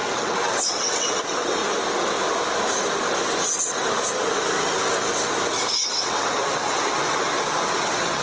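Steady loud rushing background noise throughout, with a few brief sharp sounds of eating noodles with chopsticks, the clearest about three and a half seconds in as a mouthful of noodles is taken.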